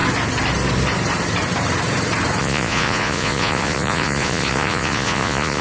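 7 hp gasoline engine of a concrete mixer running steadily.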